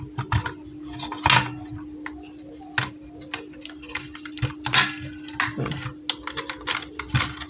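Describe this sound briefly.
Irregular plastic clicks and taps as a portable radio's case, front panel and circuit board are handled and fitted together.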